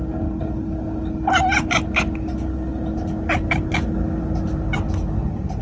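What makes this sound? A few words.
cat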